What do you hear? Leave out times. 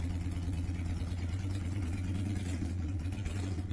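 Kawasaki VN900 Custom's 903 cc V-twin engine idling steadily in neutral.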